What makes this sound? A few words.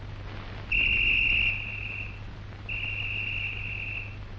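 whistle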